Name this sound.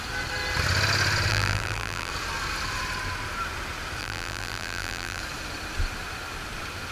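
motorcycle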